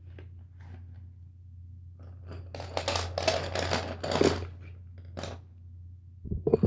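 Cardboard colored-pencil box being handled: about two seconds of scraping and rustling as the wooden pencils slide out of the box, a short rustle after, then a few dull knocks near the end.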